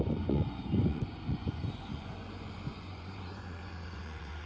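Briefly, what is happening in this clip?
JCB telehandler's diesel engine running steadily as the machine drives across the field carrying a round bale.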